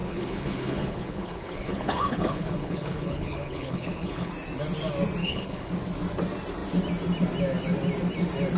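A diesel engine running steadily, a low even hum, with birds chirping over it; near the end a quick regular run of chirps.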